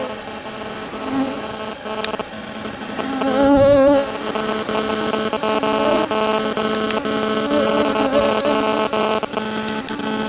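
A flying insect buzzes close to the microphone, with a wavering pitch. It gets loudest about three and a half seconds in as it passes nearest, then goes on as a faint steady hum. There is one short click near the end.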